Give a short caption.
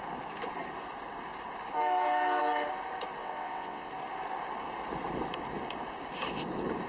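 Freight train passing at a distance, a steady noisy wash.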